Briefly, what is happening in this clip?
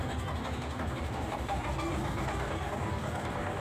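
A fishing boat's inboard engine chugging steadily with an even, rhythmic knock while the boat runs under way.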